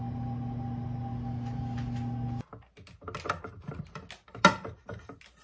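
A steady electrical hum that cuts off abruptly about two and a half seconds in. After it come light clatter and knocks from a metal offset spatula handled around a sponge cake on a cake turntable, with one sharp knock about four and a half seconds in.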